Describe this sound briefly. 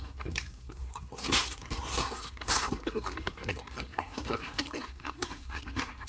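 Close-miked chewing and wet mouth sounds of a person eating spicy stir-fried pork and mustard-leaf kimchi.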